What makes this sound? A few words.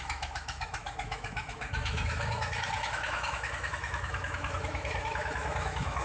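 tractor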